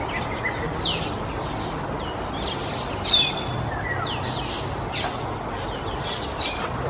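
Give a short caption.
Wild birds chirping and calling.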